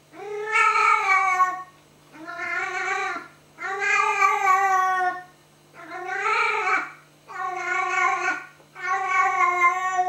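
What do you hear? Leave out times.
Domestic cat meowing up at a moth flying overhead.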